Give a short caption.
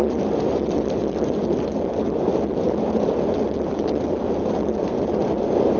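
Kawasaki KLX125 trail bike's single-cylinder four-stroke engine running at a steady pace while it rides along a dirt forest road, with no revving or gear changes standing out.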